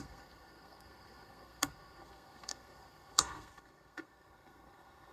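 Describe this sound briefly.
Scattered clicks and light knocks of Stihl MS390 chainsaw parts and small tools being handled and set down on a workbench during disassembly: about a dozen separate taps.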